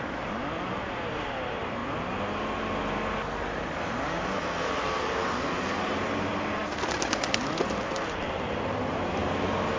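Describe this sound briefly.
Experimental sound-art collage.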